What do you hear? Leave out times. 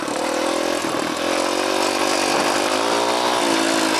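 Dirt bike engine running under a rider on a rocky trail, its revs rising and falling unevenly.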